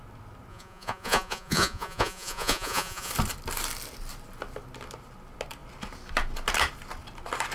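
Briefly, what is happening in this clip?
Hard plastic trading-card cases clicking and clacking against each other as they are handled and stacked, with crinkling and tearing of plastic pack wrapping in a few longer stretches.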